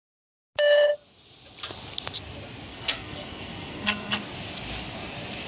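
A short, loud beep lasting under half a second, about half a second in, followed by outdoor background noise with a few scattered clicks and knocks.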